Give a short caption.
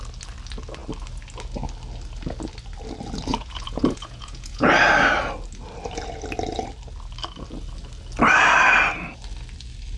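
A fizzy cola-like soda is poured over ice into a glass, hissing loudly as it foams.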